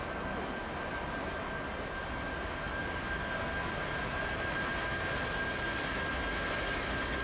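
Boeing 747-400's four Rolls-Royce RB211 turbofans at take-off power during the take-off roll. It is a steady roar with a high, held fan whine, growing louder partway through as the jet comes abreast.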